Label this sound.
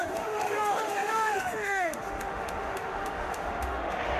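crowd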